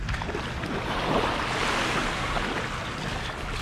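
Surf washing on the beach, with wind rumbling on the microphone.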